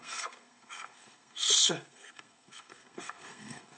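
Dry-erase marker drawn across a small whiteboard in a series of short strokes as capital letters are written, with one louder hissing stroke about halfway through.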